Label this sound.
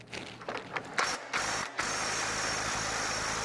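cordless drill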